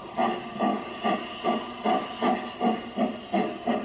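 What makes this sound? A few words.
steam locomotive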